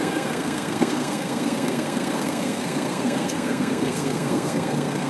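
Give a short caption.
Steady cockpit hum of a Boeing 737-800 taxiing.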